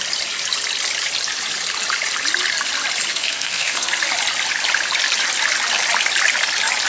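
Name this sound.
stream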